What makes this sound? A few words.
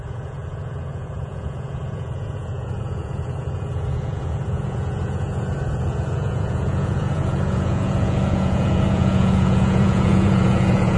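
tractor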